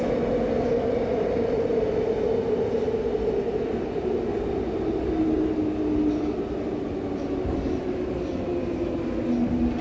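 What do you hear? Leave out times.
Seoul Subway Line 4 train heard from inside a passenger car: steady wheel-and-rail running noise, with the traction motors' whine falling in pitch as the train brakes.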